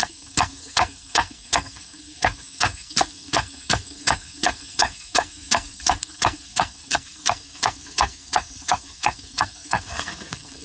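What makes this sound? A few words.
chopping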